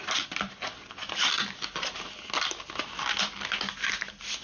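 Folded sheet of printer paper being handled and creased: a series of short, irregular crinkling rustles as flaps are tucked under and the layers pressed flat.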